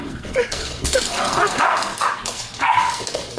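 A Siberian husky and a small dog play-fighting, with a rapid run of short yips and barks.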